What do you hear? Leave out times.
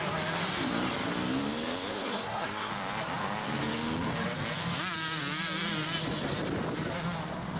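Several vintage twin-shock motocross motorcycles racing, their engines revving up and down in overlapping rising and falling notes as riders accelerate over the jump.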